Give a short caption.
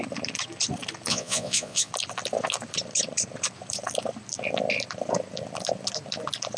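A kitten suckling on its own belly fur.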